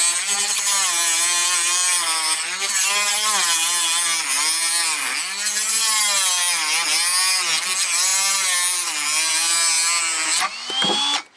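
Electric power tool cutting plastic pipe, its motor running with a steady pitch that sags and wavers each time it bites into the material. It shuts off near the end.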